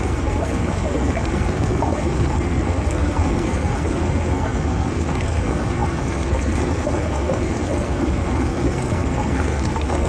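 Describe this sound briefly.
Small shallow stream flowing steadily between shelves of melting snow and ice, an even trickling of running water.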